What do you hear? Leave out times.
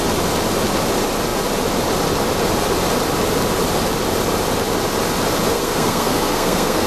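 Skysong 'Mini Snow Cone' ground fountain firework spraying sparks with a loud, steady hiss.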